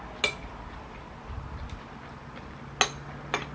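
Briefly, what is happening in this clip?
Metal spoon clinking and scraping against a bowl while food is scooped and stirred.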